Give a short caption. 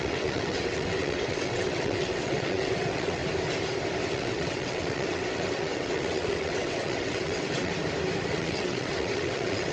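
Indian Railways train running at speed: steady rumble and rolling wheel noise on the track.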